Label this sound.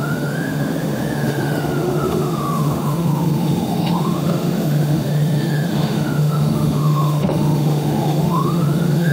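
siren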